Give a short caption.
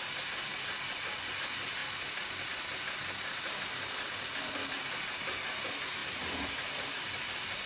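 HIGHTEX automatic buffing-wheel sewing machine running steadily as it stitches a stack of cotton cloth into a polishing wheel: a continuous, even, high-pitched hissing whir at a constant level, with no stops.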